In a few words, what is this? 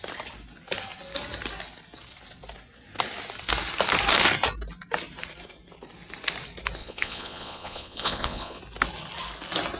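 rooster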